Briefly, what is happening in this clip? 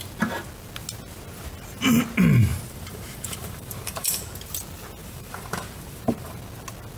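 A wrench clicking and scraping on a rusted 11 mm steel brake line fitting on a VW Golf mk4 rear axle as the stubborn fitting is worked loose.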